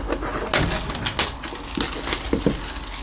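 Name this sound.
shrink wrap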